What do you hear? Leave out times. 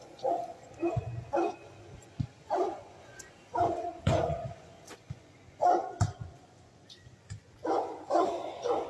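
Dogs barking in short runs of several barks.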